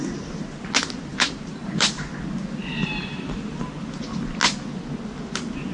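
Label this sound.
cracks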